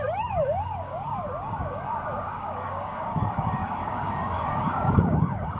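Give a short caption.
Police car sirens sounding, switching between a slow rising-and-falling wail and a fast yelp.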